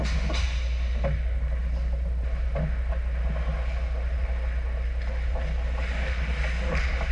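Ice hockey skates scraping the ice and sticks clicking and knocking, over a steady low hum. A loud, sharp scrape of ice comes near the end as players close in on the net.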